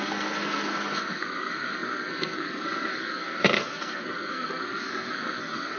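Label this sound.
gas stove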